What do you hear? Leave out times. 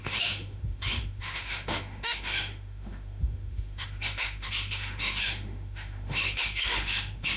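Zebra finches calling over and over, in quick runs of short calls with brief pauses between, over a low steady hum.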